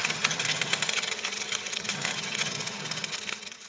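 Crackling static with a steady low hum, fading out near the end.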